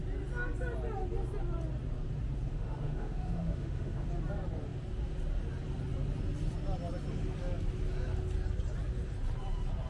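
Street ambience of a busy pedestrian shopping street: passersby talking over one another, over a steady low rumble of traffic.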